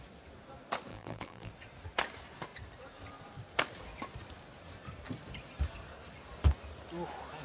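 Badminton rackets striking a shuttlecock in a doubles rally: sharp cracks about every second and a half, with fainter clicks in between. A dull thump near the end is the loudest sound.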